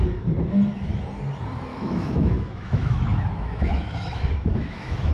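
Radio-controlled model cars racing around a track, their motors and tyres making a busy, uneven noise with repeated knocks.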